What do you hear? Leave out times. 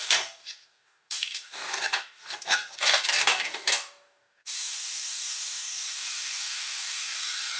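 Rusty 1950s Doepke Heiliner steel toy scraper being taken apart by hand: repeated metal clinks and scrapes as tools and parts knock against the steel body and the bench, with a wheel pulled from its axle.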